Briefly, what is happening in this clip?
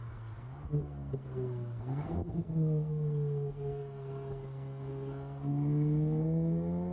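2023 Volkswagen Golf GTI's 2.0-litre turbocharged four-cylinder engine revving.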